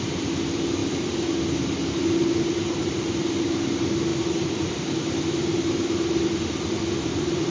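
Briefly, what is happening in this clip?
Steady workshop background noise.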